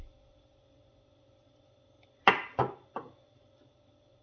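Wooden-handled forged knives knocking against a wooden tabletop and one another as one is put down and the next picked up: a faint click at the start, then three sharp knocks within about a second, around halfway through, the first the loudest.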